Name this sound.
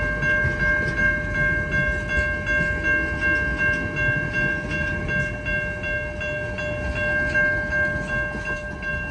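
passenger train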